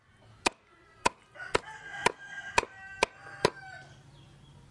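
Heavy cleaver chopping raw goat meat on a round wooden chopping block: about eight sharp chops, roughly two a second, stopping near the end.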